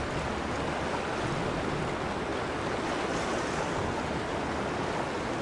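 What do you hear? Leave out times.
Ocean surf washing against coastal rocks: a steady rushing noise that never breaks.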